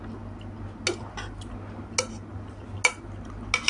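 Metal spoon clinking against a bowl while scooping up soup: a series of sharp, separate clinks starting about a second in.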